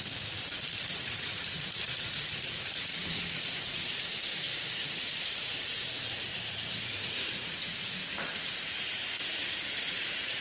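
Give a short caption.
Kato DF200 model diesel locomotive running on its track with passenger cars: a steady crackling hiss of wheels on rail with a low motor hum underneath.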